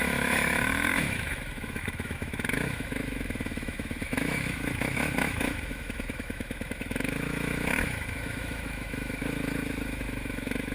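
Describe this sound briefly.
Dirt bike engine heard from the rider's helmet camera, its pitch rising and falling as the throttle is opened and closed.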